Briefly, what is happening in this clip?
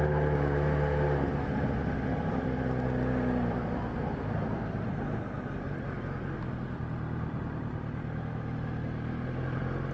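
Kawasaki Z1000's inline-four engine through an aftermarket 4-into-1 exhaust, heard from on the moving bike.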